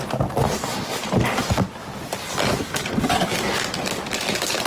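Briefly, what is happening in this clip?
A cardboard LEGO box being opened, with a few knocks.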